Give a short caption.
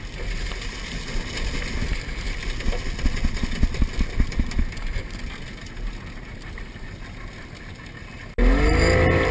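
Wire crawfish traps pulled from shallow marsh water and handled over a skiff's side, with splashing and clattering knocks in bunches, over the steady hum of an idling outboard motor.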